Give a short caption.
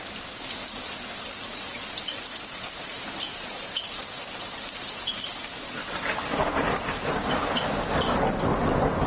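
Heavy downpour hissing steadily onto a flooded garden path.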